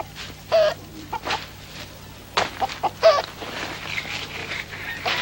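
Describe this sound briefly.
Chickens clucking softly, a string of short separate clucks scattered through, over a faint steady low hum.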